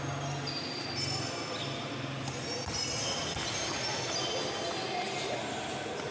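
A basketball dribbled on an indoor court: a few sharp bounces around the middle, over background chatter.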